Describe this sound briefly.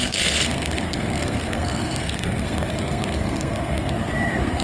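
Radio-controlled ekranoplan model taxiing on the water, its twin motors giving a faint, wavering whine over a steady rushing noise.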